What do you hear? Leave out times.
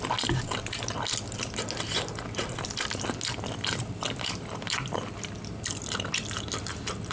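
Close-miked chewing of spicy stir-fried noodles with melted cheese and corn: irregular wet mouth smacks and clicks.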